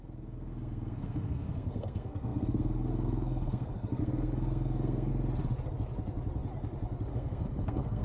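Small single-cylinder four-stroke engine of a Honda underbone motorcycle running as the bike is ridden along. It comes in after a moment of silence and rises in level, with two short beeps near the end.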